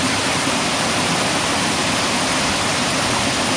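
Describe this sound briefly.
Small waterfall on a river tributary, water splashing down two rocky cascades into a pool, making a steady, unchanging rush.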